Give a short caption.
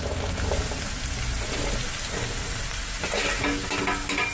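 Onion, carrot and zucchini frying in oil in a frying pan with a steady sizzle, as the zucchini cubes are tipped in and stirred.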